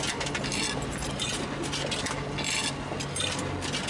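Yen coins clinking as they are fed one by one into the coin slot of a restaurant meal-ticket vending machine, about one clink a second, over a steady low hum.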